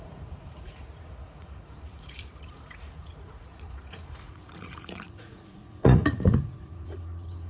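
Milk pouring in a thin stream from a clay jug into an enamel bowl of flour, eggs and oil, splashing softly. A few loud knocks come about five and a half seconds in.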